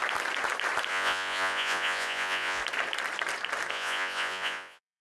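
An audience applauding, many hands clapping at once; it cuts off abruptly about five seconds in.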